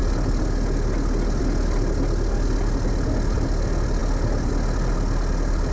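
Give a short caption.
Caterpillar D7 3T crawler dozer's four-cylinder diesel engine running steadily as the dozer crawls, loud and close.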